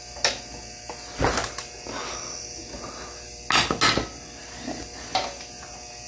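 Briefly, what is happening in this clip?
Scattered clinks and knocks of hand tools and metal parts being worked around a tractor engine.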